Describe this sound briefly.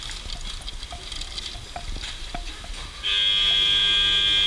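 Coffee vending machine dispensing coffee into a plastic cup.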